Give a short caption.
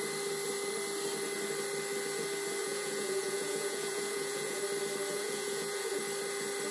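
Metal lathe running steadily with a constant whine, a parting tool cutting into an Ergal aluminium bar.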